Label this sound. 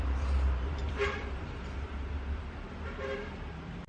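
motor vehicle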